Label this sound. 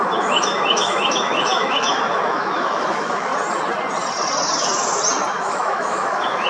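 songbird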